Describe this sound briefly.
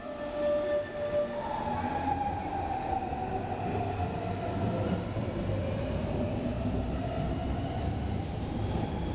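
Hamburg S-Bahn class 474 electric train running along the underground platform and away.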